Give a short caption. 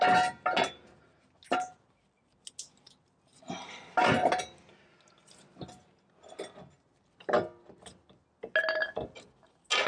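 Metal clanks and clinks of steel hand tools and front suspension and brake parts being handled. They come in clusters of sharp knocks with a brief ring.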